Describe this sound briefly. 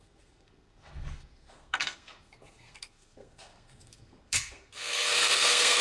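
Angle grinder with a sanding disc grinding a piece of saw-blade steel.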